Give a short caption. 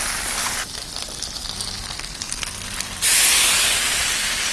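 Sliced sausage and eggs sizzling on the steel top of a Blackstone four-burner propane griddle, with a few sharp clicks.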